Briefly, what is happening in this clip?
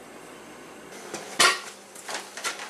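Sectional garage door lifted by hand.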